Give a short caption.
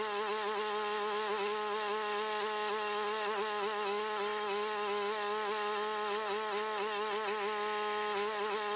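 Gasoline engine of a Toro walk-behind stump grinder running with a steady buzzing whine while its cutting wheel grinds down a stump.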